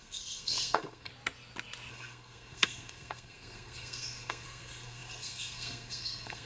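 Scattered sharp clicks and light knocks of hand work on plywood: a plastic wood-glue bottle being handled and set down, and wooden strips being positioned. A steady low hum runs underneath.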